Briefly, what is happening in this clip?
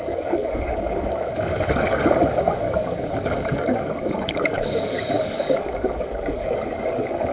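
Scuba regulator breathing underwater.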